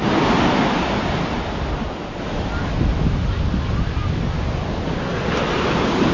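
Atlantic surf breaking in small waves and washing up the sand at the water's edge, with wind buffeting the microphone. A fresh wash of foam comes in more brightly about five and a half seconds in.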